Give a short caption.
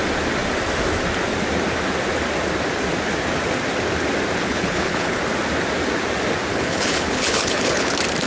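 River water flowing steadily.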